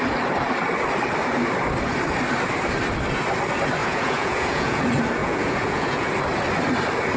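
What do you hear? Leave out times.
Indian Railways train running on the track: a loud, steady rumble of wheels and carriages with some clickety-clack.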